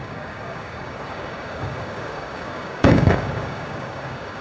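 Japanese aerial firework shell bursting: one sharp, loud bang about three seconds in, followed by a few quick trailing reports that die away.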